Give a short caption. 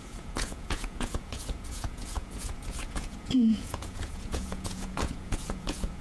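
A deck of paper oracle cards being shuffled by hand: a continuous patter of small card clicks and slides.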